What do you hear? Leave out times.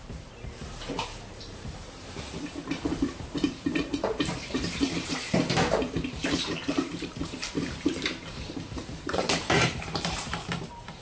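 A pot of sauce bubbling at a boil under a glass lid, with a few clinks of the lid on the stainless steel pot.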